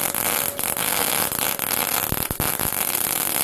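Electric arc welder crackling steadily as a weld bead is laid along the edge of an old steel ax head, with a few sharp pops about two to two and a half seconds in.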